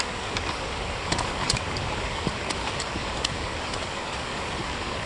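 Small wooden jigsaw puzzle pieces being handled, giving light, irregular clicks and taps as they knock against each other and the table, about a dozen in all, over a steady hiss.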